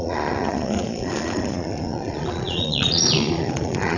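A bird calling with a short run of four clear notes, each a little higher than the last, about two and a half seconds in, over a low rustle of movement.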